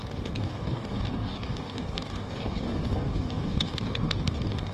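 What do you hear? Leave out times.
Wind noise and road rumble on a camera riding along on a moving bicycle on a paved trail: a steady low rumble with several brief hissy gusts.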